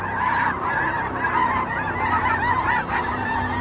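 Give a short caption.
A dense flock of birds calling continuously, many short overlapping calls at once, over a low steady hum.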